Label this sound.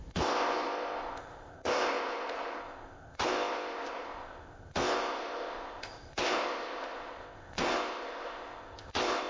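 pistol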